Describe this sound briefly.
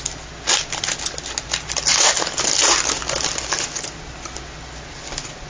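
Foil wrappers of 2023 Panini Legacy football card packs crinkling and tearing as they are ripped open by hand, in several bursts with short lulls between.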